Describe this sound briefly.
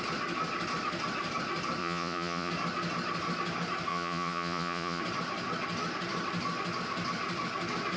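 Crossley OE1 stationary oil engine running steadily.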